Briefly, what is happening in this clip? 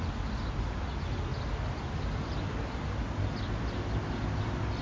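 Outdoor ambience.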